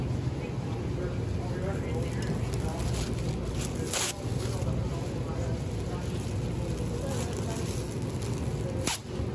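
A thin plastic produce bag being pulled off a roll dispenser, with two short sharp snaps, about three and a half seconds in and near the end, over a steady low store hum.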